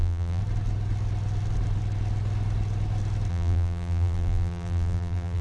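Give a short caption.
Moto Guzzi V7 Special's 850 cc air-cooled V-twin engine running steadily at cruising speed.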